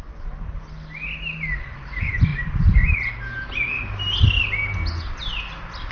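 A songbird singing a run of short, clear, repeated phrases, over a low rumble with a few thumps about two and four seconds in.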